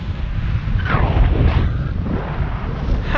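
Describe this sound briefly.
Strong wind rushing over the microphone in flight, a steady low rumble that rises and falls a little.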